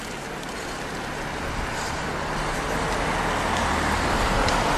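Road traffic noise: a car's tyres and engine growing steadily louder as it approaches along the street. A brief high chirp sounds right at the start.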